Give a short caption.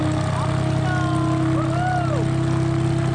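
Single-engine light aircraft's piston engine and propeller running at low power on the ground: a steady low drone.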